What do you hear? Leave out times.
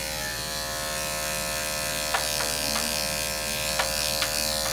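Electric dog grooming clippers running steadily as they clip a curly, matted coat.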